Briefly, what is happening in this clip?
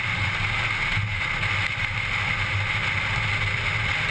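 Steady engine, tyre and wind noise inside the cabin of a car driving at speed, with faint slow changes in pitch as the engine speed varies.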